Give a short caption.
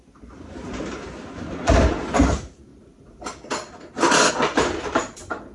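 Kitchen cupboard doors and drawers opening and shutting, with knocks and the clatter of things being moved, as someone rummages through the cabinets.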